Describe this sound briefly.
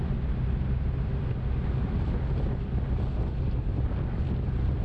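Motorcycle riding at road speed: heavy wind rushing over a helmet-mounted camera's microphone, with the engine's steady low drone underneath.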